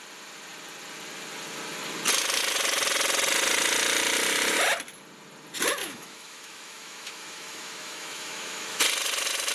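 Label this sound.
impact wrench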